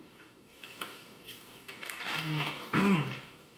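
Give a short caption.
Light clicks and taps of a fork against a foil pan and dishes, with a short wordless voice sound.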